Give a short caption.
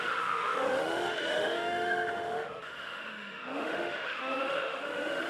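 BMW 530 rally car driven hard, its engine revving up and dropping back again and again as it is thrown around a tight paved course, with tyres squealing through the slides.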